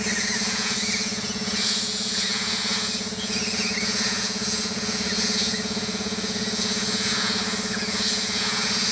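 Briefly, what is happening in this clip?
Compressed air hissing through the nozzle of an air hose as it blows dust out of a large cylindrical air filter element. The hiss rises and falls as the nozzle moves over the filter, over a steady engine drone.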